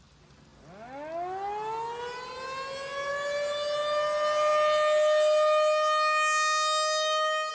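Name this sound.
warning siren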